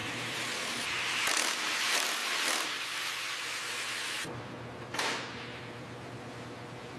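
A steady hiss that swells louder three times, then cuts off abruptly. It gives way to a lower steady hum with one more short burst of hiss.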